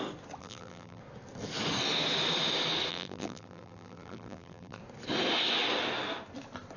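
A toy balloon being blown up by mouth: two long puffs of air, each about a second and a half, with pauses between.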